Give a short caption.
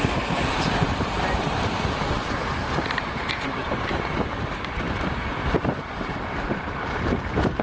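Strong, gusty storm wind buffeting the microphone.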